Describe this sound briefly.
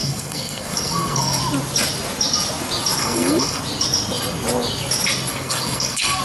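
Outdoor ambience.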